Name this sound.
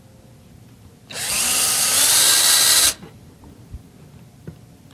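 cordless drill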